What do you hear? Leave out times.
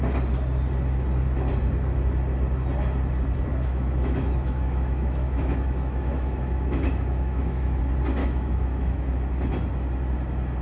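Diesel railcar running along the line, heard from inside: a steady low engine drone with occasional clicks of the wheels over rail joints.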